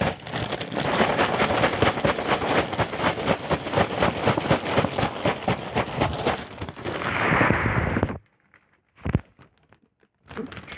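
Plastic cereal-bag liner crinkling and crackling loudly as it is wrestled and torn open, then a rushing spill of Frosted Flakes into a bowl about seven seconds in. A sudden lull follows, broken by a single knock.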